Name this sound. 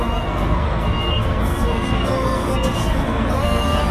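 reversing alarm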